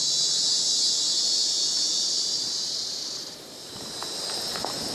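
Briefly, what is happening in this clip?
Insects calling in the woods.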